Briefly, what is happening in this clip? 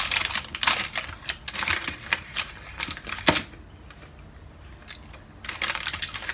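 Baking paper crinkling and rustling in short, irregular bursts as fingers pick up and shift sticky pieces of dodol on it.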